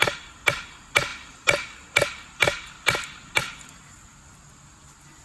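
Axe head being knocked into the top of a wooden axe handle to split it a little for a wedge: sharp wooden knocks, about two a second, nine strokes, stopping about three and a half seconds in.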